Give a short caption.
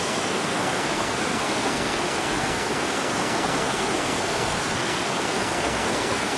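Water of a cascading waterfall rushing and splashing over boulders: a steady, loud, unbroken rush.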